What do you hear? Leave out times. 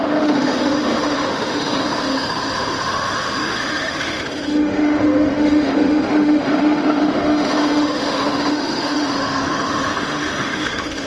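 Wood lathe running while a homemade 16 mm gouge hollows the inside of a spinning walnut blank.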